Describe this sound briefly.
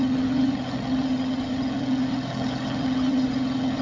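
Diesel engine of a JCB backhoe loader running steadily while its backhoe arm works.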